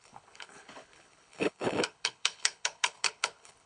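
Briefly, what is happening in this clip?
Small metal parts of an AR-15 fire control group clicking as the trigger hammer is held down against its spring and its pin is worked into the lower receiver.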